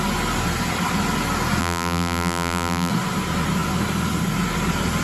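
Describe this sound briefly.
Advance SC750 walk-behind floor scrubber running as it cleans the floor: a steady machine drone with a constant whine over a low hum.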